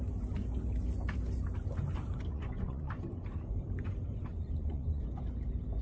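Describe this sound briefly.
Boat's outboard motor idling with a steady low rumble.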